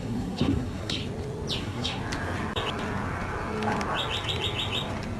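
Small birds chirping: short falling chirps and a quick run of about six high notes near the end, over faint background noise. A single knock sounds under a second in.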